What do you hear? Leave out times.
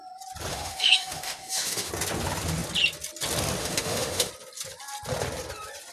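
A flock of budgerigars chattering in quick high chirps and warbles, with wings flapping as birds fly about. A few dull thumps break in now and then.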